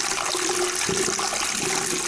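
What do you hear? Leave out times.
Water from a small homemade tabletop fountain splashing and trickling steadily into its basin.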